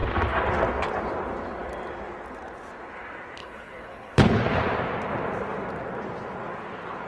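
A 10-inch aerial firework shell fired from its mortar: a soft lift thump just after the start, then one loud boom as the shell bursts about four and a half seconds later. Each bang is followed by a long fading echo.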